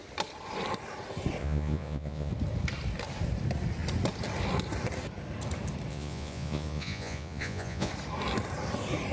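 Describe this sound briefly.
Kick scooter's wheels rolling on a concrete skate park bowl.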